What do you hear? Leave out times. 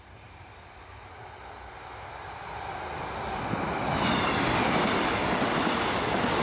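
East Midlands Railway Class 156 and Class 153 diesel multiple units approaching and passing over a level crossing at speed.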